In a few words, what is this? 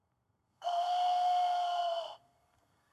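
bird whistle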